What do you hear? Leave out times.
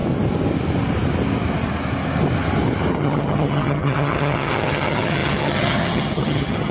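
Lockheed C-130 Hercules' four turboprop engines passing low overhead on landing approach.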